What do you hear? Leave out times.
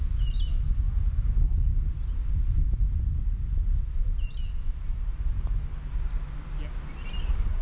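Steady low wind rumble on the microphone, with faint bird chirps now and then.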